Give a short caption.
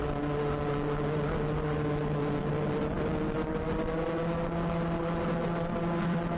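Two-stroke racing kart engine heard onboard at full throttle, its pitch climbing slowly along a long straight. It drops abruptly as the throttle is lifted for a corner.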